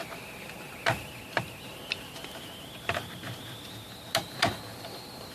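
Plastic clicks and snaps of a variable frequency drive's front cover being unclipped and lifted off by hand: about six separate clicks, the two loudest close together near the end. A faint high tone slowly rises in pitch behind them.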